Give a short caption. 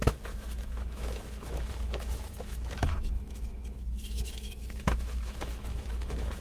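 Hands crushing reformed gym chalk blocks in a bucket of loose chalk powder: a steady crumbly crunching and crackling, with sharp snaps now and then as pieces break apart.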